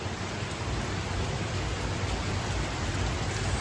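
Heavy rain pouring down steadily: a dense, even hiss of rain falling on the street and nearby surfaces.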